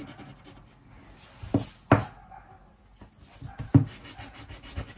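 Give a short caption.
Pencil sketching on paper.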